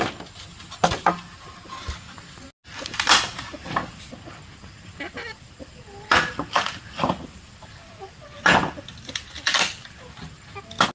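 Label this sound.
knocking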